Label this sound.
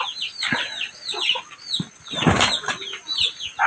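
rooster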